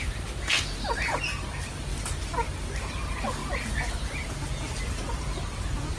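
Flock of young ducks peeping faintly, short falling calls scattered throughout, with two sharp clicks in the first second.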